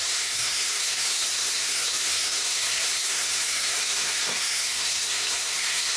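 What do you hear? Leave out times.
Minced mutton (keema) sizzling in hot oil in a non-stick kadhai while a spatula stirs and turns it, the bhuna stage of browning the raw meat.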